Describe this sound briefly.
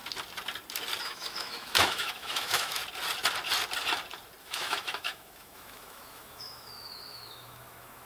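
Kindling being split on a wooden log with a blade.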